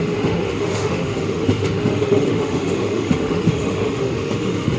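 Passenger train running at speed, heard from the open doorway of a moving coach: a steady low rumble of wheels on rail with a few faint clicks.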